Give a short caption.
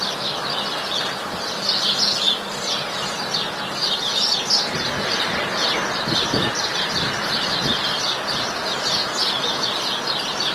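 Many small birds chirping continuously in quick, overlapping calls; no bell strikes.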